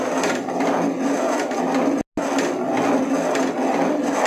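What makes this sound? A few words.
ladle stirring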